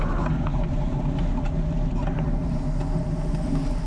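Airwolf powered parachute's engine running steadily, a constant low hum with a steady higher tone above it.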